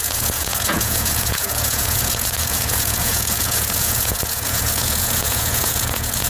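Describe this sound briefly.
Stick-welding (SMAW) arc crackling and sizzling steadily as the electrode burns along a steel pipe joint, with many fine pops. A steady low hum runs underneath.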